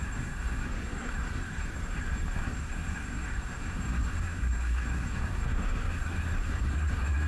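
Bombardier M5000 tram pair moving off and running past close by: a low rumble of wheels and running gear that grows louder as it draws near.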